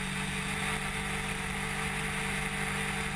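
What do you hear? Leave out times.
Kawasaki Ninja motorcycle engine accelerating through the gears.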